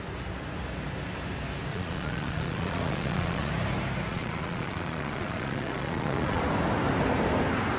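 Steady road traffic noise with a low engine hum, swelling as a vehicle passes near the end.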